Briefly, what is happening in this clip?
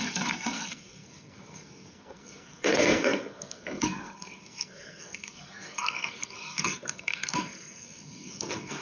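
Electric hand mixer whisking milk and mashed khoya in a bowl.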